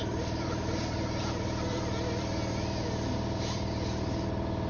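Reciprocating air compressor running steadily, its motor and pump humming evenly, with several short hisses of air over it.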